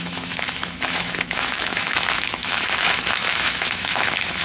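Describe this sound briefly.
Dry instant mashed potato flakes being poured from a pouch onto a plate.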